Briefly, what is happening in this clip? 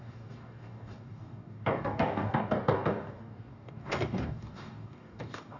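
Knuckles knocking on an apartment door in rapid bursts, three rounds of knocks with pauses between them.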